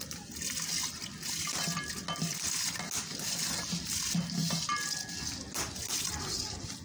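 Rice pouring from a steel colander into a large pot of boiling water, grains rustling and pattering in with a steady hiss and scattered light clicks of metal.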